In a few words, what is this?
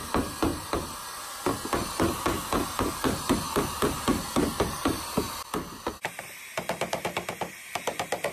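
hammer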